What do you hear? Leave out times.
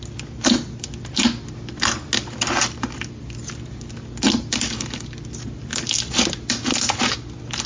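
Thick, glossy slime with foam beads being handled and pressed, giving irregular short crackles and sharp pops.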